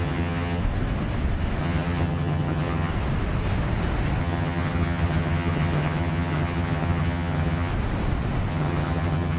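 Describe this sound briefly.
Strong wind buffeting the microphone with a steady low rumble, over heavy storm surf breaking on a rocky shore.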